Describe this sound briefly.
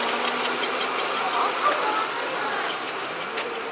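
Electric seated scooters (e-steps) whirring and rattling on the asphalt, fading as they ride away.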